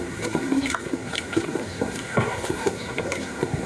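Close mouth sounds of people eating soft ripe Indian mango slices: chewing, lip smacks and sucking, as irregular wet clicks.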